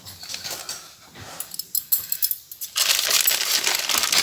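Plastic courier mailer bag crinkling as it is handled, with a few light clicks; the crinkling gets louder and denser about three seconds in, as the bag is gripped to be cut open with scissors.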